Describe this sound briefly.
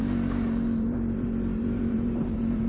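ATV engine running at a steady riding pace on a rough dirt track.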